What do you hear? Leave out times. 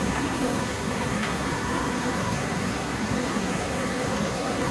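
Horizontal hydraulic baler running: a steady mechanical drone with a few faint steady hum tones over it.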